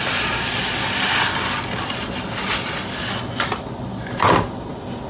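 Dry spaghetti rustling and sliding out of its cardboard box, with a few small clicks, then a single sharp knock about four and a half seconds in.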